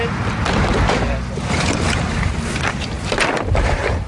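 Knocks and clatter of a work crew handling and stacking tent flooring panels, with irregular sharp bangs over a steady outdoor background noise.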